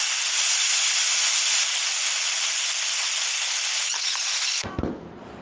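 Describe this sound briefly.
Two handheld gas torches hissing steadily as they heat a knife blade red-hot for hardening.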